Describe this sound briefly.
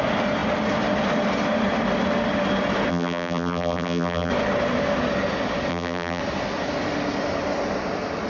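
A train running.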